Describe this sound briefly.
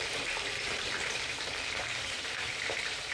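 Marinated rohu fish pieces sizzling as they fry in hot oil in a kadhai, with a slotted spatula scraping as it turns them.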